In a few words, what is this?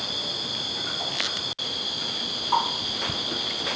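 insects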